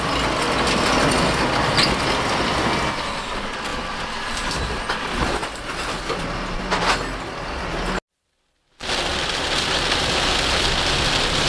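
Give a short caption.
Wheeled excavator's diesel engine running under load as it shoves a wrecked car body.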